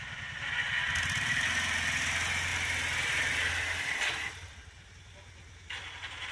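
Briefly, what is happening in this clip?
ATV engine running under load as the quad pushes snow with its front plow blade.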